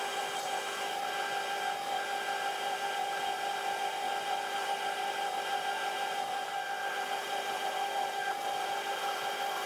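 Metal lathe running steadily while a twist drill in the tailstock bores an 11 mm hole through a workpiece spinning in the chuck: a steady hum of several tones from the machine's drive, with the noise of the cut.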